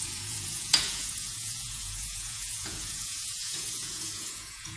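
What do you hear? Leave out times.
Tomato slices sizzling steadily in a hinged wire grill basket over a gas burner.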